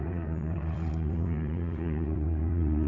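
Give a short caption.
Steady low hum of an idling engine, even in pitch throughout.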